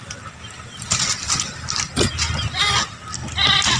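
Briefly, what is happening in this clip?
A goat bleating now and then, over irregular knocks of an iron digging bar being driven into the soil to dig up cassava roots.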